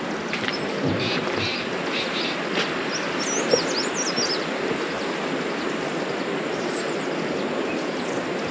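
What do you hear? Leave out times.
Outdoor ambience.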